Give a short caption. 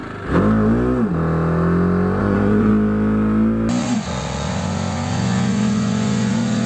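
Motorcycle engine revved hard through loose sand.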